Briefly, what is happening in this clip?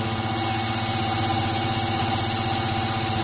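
A Parkside cordless drill driving a Parkside drill-attachment pump, drawing air and diesel out of the fuel line to bleed the fuel system.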